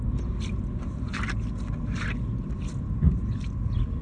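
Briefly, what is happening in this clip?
Steady low rumble of road traffic.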